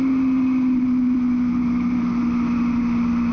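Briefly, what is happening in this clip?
Sport motorcycle engine running on the move, with wind rushing past.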